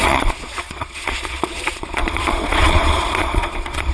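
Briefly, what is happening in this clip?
Avalanche snow rushing over and around a GoPro in its housing as the rider is carried down the slope: a loud, continuous churning rumble with many knocks and scrapes of snow against the camera.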